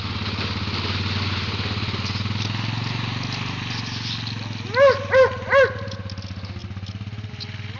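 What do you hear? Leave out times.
ATV engine running steadily as the quad rides off.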